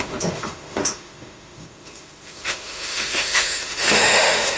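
Paper rustling and crinkling as a folded paper slip is handled and unfolded: a few sharp crackles early on, then a longer stretch of crinkling, loudest about four seconds in.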